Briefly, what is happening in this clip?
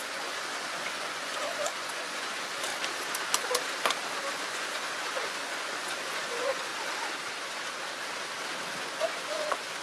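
Pitha fritters deep-frying in hot oil in an iron karahi: a steady sizzle with scattered sharp pops and crackles.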